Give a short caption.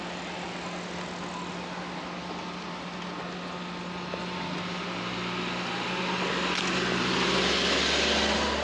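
Cars passing on a street.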